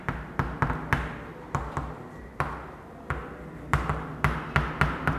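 Writing on a board: a string of sharp, irregular taps and clicks, a few a second, over a low steady hum.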